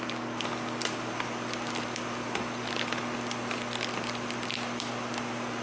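Steady electrical hum and fan hiss from a Ziehm Vista mobile C-arm X-ray system powered on and booting, with scattered sharp clicks, a few louder ones close together near the end.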